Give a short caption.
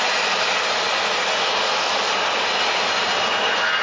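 Boeing 787-8 Dreamliner's jet engines running as it taxis.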